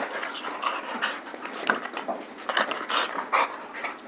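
Two puppies play-fighting close to the microphone: panting with irregular short scuffling noises.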